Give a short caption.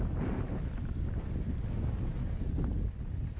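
Wind buffeting the microphone during a fast mountain bike descent, over a steady rumble of tyres and bike rattling on rough trail, with a few sharp knocks.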